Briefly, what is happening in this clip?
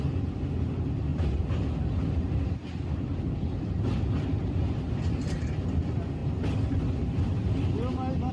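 Loud, steady rumble of a passenger train's wheels running on the rails across a steel truss river bridge, heard from inside the train.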